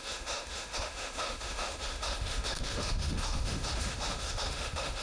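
Mountain biker breathing hard in rapid, regular breaths while riding a dirt forest trail, over a low rumble from the ride that grows louder about two and a half seconds in.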